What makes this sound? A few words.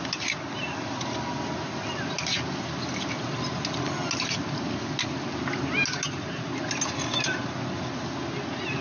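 plate clinking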